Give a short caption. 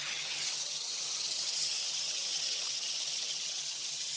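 IK Foam Pro 2+ hand-pump pressure sprayer with the dry pickup tip fitted, spraying thick foam in a steady hiss with slight swells in strength.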